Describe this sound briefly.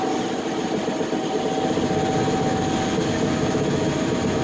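Interior of a streetcar running.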